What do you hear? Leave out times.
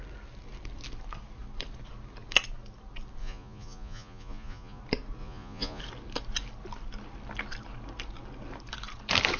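Close-up crunching and chewing of snowflake crisp, a crunchy marshmallow-and-biscuit nougat bar.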